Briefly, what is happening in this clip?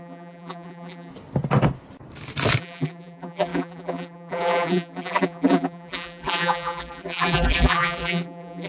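Kitchen handling sounds: a string of sharp clicks, knocks and clatters as containers and utensils are set down and moved.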